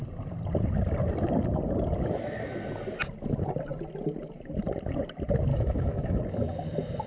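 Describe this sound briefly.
Scuba regulator exhaust bubbles heard underwater.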